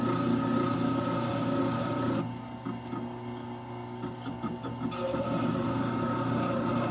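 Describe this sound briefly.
Wet sharpening grinder's motor running steadily while a butter knife's edge is honed against its honing wheel, steel rubbing on the wheel.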